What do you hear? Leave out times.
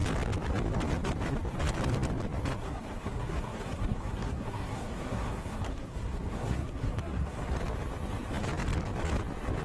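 Superfast express train running at speed, heard from on board: a steady rumble of wheels on the track with wind buffeting the microphone.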